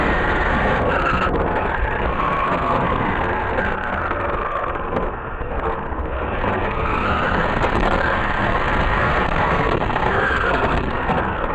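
Radio-controlled car driving over rough asphalt, heard from a camera mounted on the car: loud, constant wheel and road rattle, with the motor's whine rising and falling in pitch as the throttle changes, easing off briefly about five seconds in.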